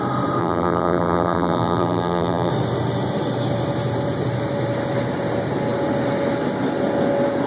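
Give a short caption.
Union Pacific freight locomotive's horn sounding the grade-crossing warning: the tail of one long blast.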